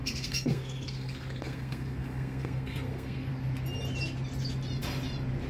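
Blue Indian ringneck parakeet giving short, high chirps and squawks in quick runs, with a few sharp knocks, the loudest about half a second in, over a steady low hum.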